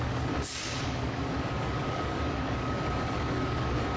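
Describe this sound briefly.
Diesel locomotives idling: a steady low engine drone with a constant high whine.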